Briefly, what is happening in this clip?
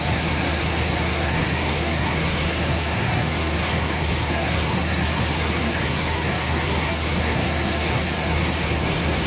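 Large log band saw running steadily with a deep, even hum while cutting through a trembesi (rain tree) log.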